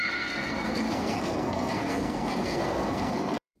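Homemade electric car driven by a belted electric motor, running across a rink floor: a steady rushing noise of the motor and wheels, with a high held squeal that drops away just after the start. The sound cuts off suddenly near the end.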